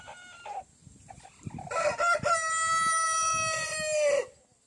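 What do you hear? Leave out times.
Rooster crowing.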